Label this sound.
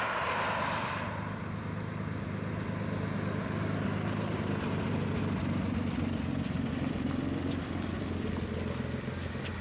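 tractor engine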